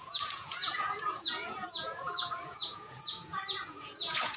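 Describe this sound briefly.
Outdoor rural ambience.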